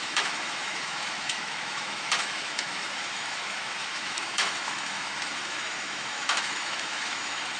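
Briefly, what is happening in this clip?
Steady rain falling as a soft, even hiss.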